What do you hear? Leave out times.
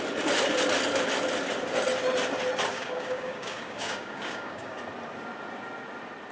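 Tatra tram passing close through a curve. Its wheels whine with a wavering tone and clatter over the track points and joints.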